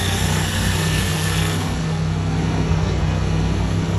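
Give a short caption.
Drag-racing engines running loud: a steady heavy rumble.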